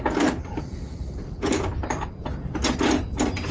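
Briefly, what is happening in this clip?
Irregular light clicks and knocks of hands at work: a juniper bonsai's root ball being handled in a plastic tub and metal bonsai tools being picked up and set down on the table.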